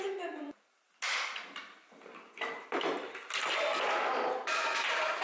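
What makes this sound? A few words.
hand blender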